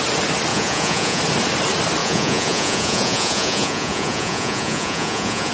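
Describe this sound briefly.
Monsoon-fed waterfall: water falling and splashing in a steady rush.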